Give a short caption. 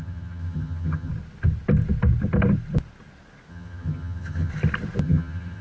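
Irregular knocks and thumps on a plastic sit-on-top fishing kayak as rod and fish are handled, with water lapping at the hull.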